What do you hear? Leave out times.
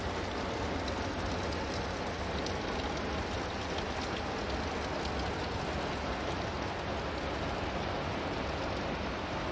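Steady rushing of water.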